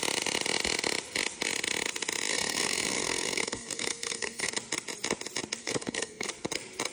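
MIG welding arc crackling, steady at first, then more broken and sputtering in the second half, and cutting off near the end. The nozzle is held a little too far from the work.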